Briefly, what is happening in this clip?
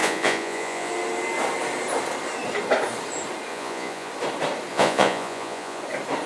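Keio 7000 series chopper-controlled electric train heard from inside the car.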